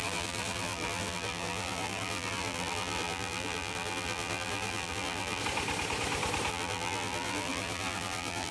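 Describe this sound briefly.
Fara diesel pump-set engine running steadily with an even rapid beat, driving a centrifugal water pump, with water gushing from the outlet pipe.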